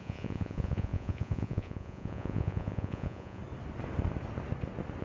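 Wind buffeting the microphone over the rumble of a vehicle driving along a dirt road, a dense low fluctuating noise.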